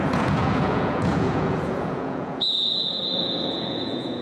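Volleyball referee's whistle: one long, steady, high blast of about two seconds starting a little past halfway. Before it, general sports-hall noise with a couple of thuds.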